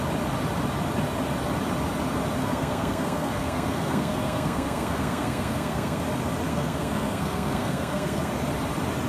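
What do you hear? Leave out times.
Steady cabin noise of an Embraer ERJ-145 in its climb after takeoff: the drone of its two rear-mounted Rolls-Royce AE 3007 turbofans mixed with the rush of air.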